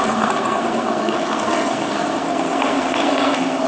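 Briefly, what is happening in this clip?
Steady mechanical hum with a few faint ticks from metal knitting needles.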